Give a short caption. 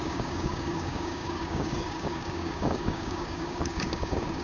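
Steady rolling noise of a road bicycle ridden at speed, from tyres on the road and moving air, with scattered small clicks and rattles.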